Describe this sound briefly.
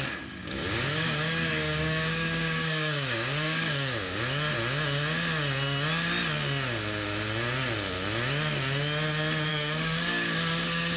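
Chainsaw at high revs cutting into an oak trunk, its pitch sagging and recovering again and again as the bar loads in the wood.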